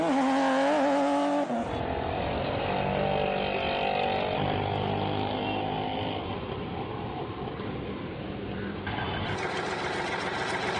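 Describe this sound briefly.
Vehicle engine sounds revving up and down in pitch.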